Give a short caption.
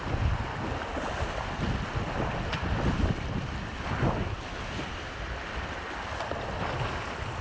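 River rapids rushing and splashing around a whitewater kayak and its paddle, with wind buffeting the microphone in irregular low thumps.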